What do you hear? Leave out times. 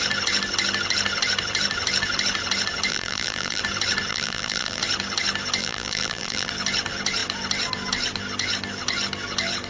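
Model Comber rotary steam engine running off its supply hose.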